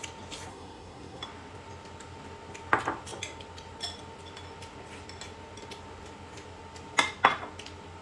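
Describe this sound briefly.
Eating utensils clinking and tapping against bowls and dishes.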